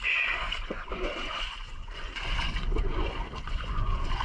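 Seawater splashing and dripping as a wet fishing net is hauled by hand over the side of a small outrigger boat, with a brief louder burst near the start.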